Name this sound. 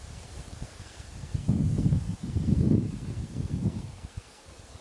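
wind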